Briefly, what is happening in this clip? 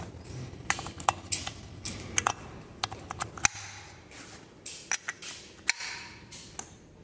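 Light metal clicks and clinks, irregular and sharp, as valve-train parts (valves, spring retainers and bucket tappets) are handled and fitted into a Volkswagen AP engine's aluminium cylinder head.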